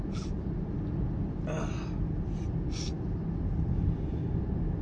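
Steady low road and engine noise inside a moving car's cabin, with three short breathy noises about half a second, two seconds and three seconds in.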